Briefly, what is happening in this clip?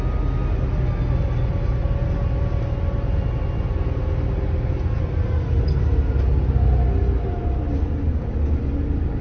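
Volvo B8RLE bus's diesel engine and ZF EcoLife automatic gearbox running.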